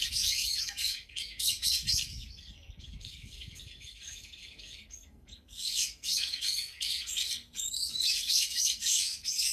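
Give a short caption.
Brown-eared bulbuls calling.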